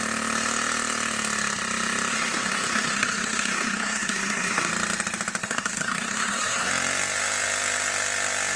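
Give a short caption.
GEET-modified 49cc bicycle engine running.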